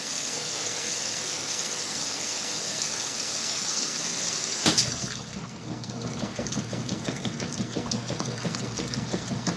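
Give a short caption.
Whirlpool top-load washing machine filling: water pours into the tub with a steady hiss.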